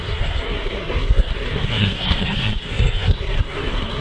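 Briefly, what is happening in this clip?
Wind buffeting the camera microphone.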